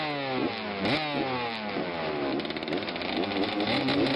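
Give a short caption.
Two two-stroke motocross bikes revving, throttles blipped again and again with sharp rises and falls in pitch.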